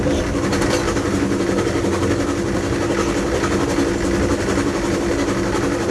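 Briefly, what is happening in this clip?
A GE P42DC Genesis diesel locomotive running at speed, heard from inside its cab: a constant steady hum and rumble of the engine and wheels on the rails, with a few faint clicks.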